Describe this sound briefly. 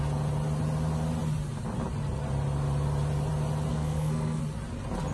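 Dump truck's diesel engine pulling under load.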